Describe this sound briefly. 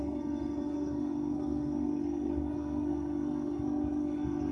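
Inside a moving Solaris Urbino 10 III city bus: engine and road noise with a steady, high, constant hum.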